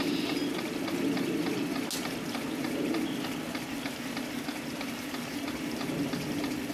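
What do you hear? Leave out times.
Small steam engine driving a home-built alternator, running steadily.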